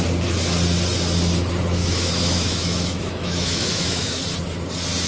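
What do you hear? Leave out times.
High-speed automatic facial tissue packing machinery running.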